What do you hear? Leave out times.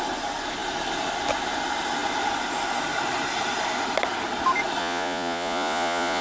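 Air ambulance helicopter running on the ground.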